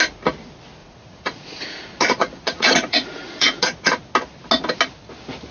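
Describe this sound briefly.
Irregular metallic clicks and clinks of hand tools and small metal engine parts being handled and fitted while a 3 hp small engine is put back together.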